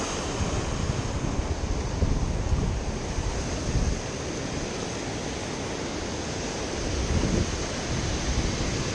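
Wind gusting across the microphone, a low uneven rumble, over the steady wash of ocean surf.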